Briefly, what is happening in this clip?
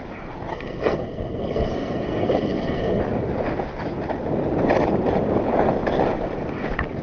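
Skis hissing and scraping over packed, bumpy snow, swelling and fading through the turns, with wind rushing over the microphone.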